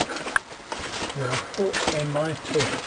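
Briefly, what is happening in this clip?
Footsteps crunching and scuffing over the loose rock and gravel floor of an old mine tunnel, with irregular clicks of stones and rustling gear.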